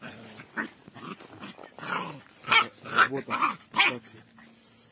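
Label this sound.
puppy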